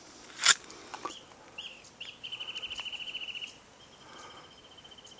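A small songbird singing: a couple of short chirps, then a fast trill of about fifteen notes a second lasting just over a second, followed by a fainter, longer trill at the same pitch. A single sharp click near the start.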